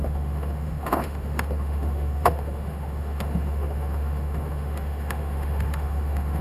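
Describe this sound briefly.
Small wooden sailing boat under way in wind: wind rumble on the microphone and water moving past the hull, with scattered short knocks.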